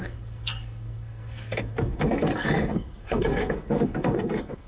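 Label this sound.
ratchet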